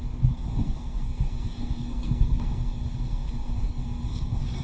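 Low rumbling and irregular thumping of movement right at a body-worn camera's microphone, with a steady hum through the middle and one sharp click about four and a half seconds in.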